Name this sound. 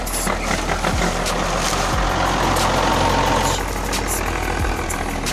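truck engine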